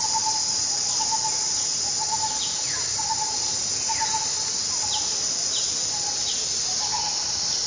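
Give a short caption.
Steady high-pitched insect drone.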